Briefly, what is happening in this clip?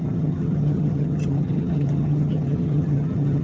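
Steady low cabin noise inside an Airbus A330-200 in its climb: a constant rumble of the jet engines and airflow heard from a window seat over the wing.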